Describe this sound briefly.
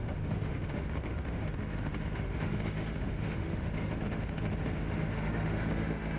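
A road vehicle's engine running while driving, its pitch rising and falling with changes in speed, over a steady rumble of wind and road noise on the camera.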